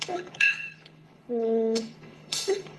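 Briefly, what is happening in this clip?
Metal spoon clinking against a plate and tapping the shell of a balut duck egg: a scatter of sharp clicks and clinks, a few of them ringing briefly.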